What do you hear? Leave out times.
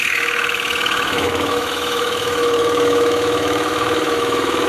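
Axminster Trade scroll saw running, its fine blade sawing through a deep block of pine.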